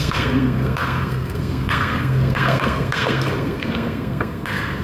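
Wooden baseball bats cracking against balls in soft-toss batting practice: about eight or nine sharp hits at irregular spacing, some from neighbouring batters. Voices murmur underneath.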